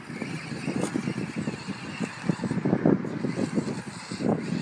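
Traxxas Stampede VXL brushless electric RC monster truck driving across grass, its motor running with an uneven, rumbling sound as it speeds up and slows down.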